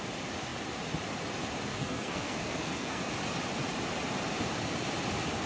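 Fast-flowing floodwater rushing in a steady, even hiss that grows slowly louder.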